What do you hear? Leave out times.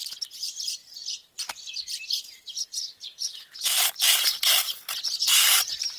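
Small birds chirping and trilling.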